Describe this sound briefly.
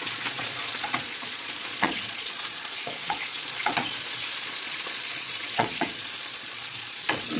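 Two whole mackerel frying in hot oil in a ridged grill pan: a steady sizzle with scattered spits and pops of oil.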